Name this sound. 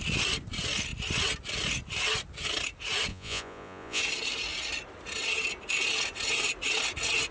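bow saw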